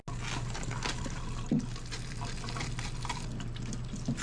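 Tap water running steadily into a stainless steel kitchen sink while vegetables are rinsed and handled under it, with a few light handling ticks and a steady low hum underneath.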